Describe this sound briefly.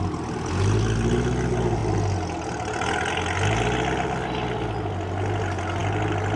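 Sports car engines as cars drive off one after another.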